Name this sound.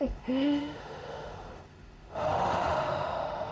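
back cracking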